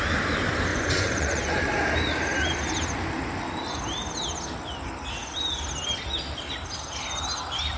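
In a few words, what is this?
bird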